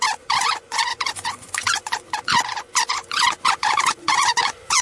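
Flush-cutting pliers crunching and snapping away the white plastic housing of a USB-C cable plug: a rapid series of short, crackling, squeaky bites, about two or three a second.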